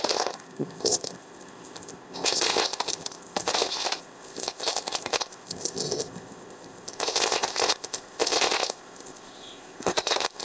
Nemeiksciai, Lithuania, VLF emission with whistlers
listening to atmospheric radio with VLF receiver. distant lightnings - tweakers with occasional whistlers
Utenos apskritis, Lietuva, 6 June 2020